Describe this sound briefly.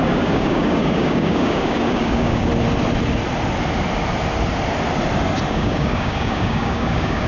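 Surf breaking on a beach with wind buffeting the microphone, a steady rushing noise.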